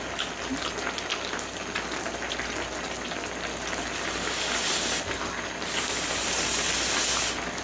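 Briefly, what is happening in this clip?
Spam kimchi hotpot bubbling at a steady simmer, with scattered light clicks.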